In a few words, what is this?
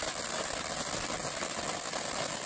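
firework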